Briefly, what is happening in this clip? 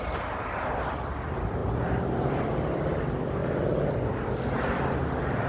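Steady road traffic: cars and trucks driving past on a multi-lane road, a continuous rumble with tyre noise.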